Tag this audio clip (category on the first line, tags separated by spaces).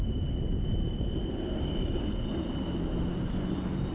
Sound effects > Vehicles
rail vehicle tram